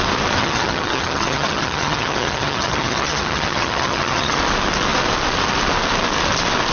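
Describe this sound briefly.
Heavy rain pouring down on a city street: a steady, dense hiss.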